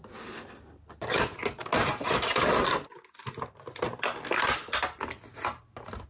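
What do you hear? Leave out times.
Hands handling and opening a cardboard vinyl-figure box.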